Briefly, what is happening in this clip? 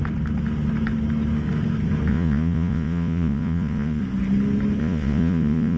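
Motorboat engine running steadily.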